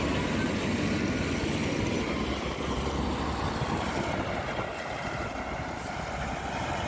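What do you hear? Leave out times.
Caterpillar 140H motor grader's diesel engine running as the grader works its blade through loose lateritic soil.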